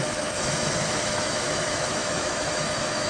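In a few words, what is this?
milling machine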